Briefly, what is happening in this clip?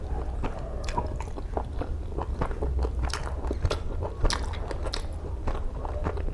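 Close-miked chewing of a steamed chicken momo.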